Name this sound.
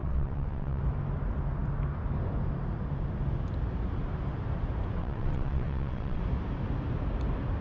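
traffic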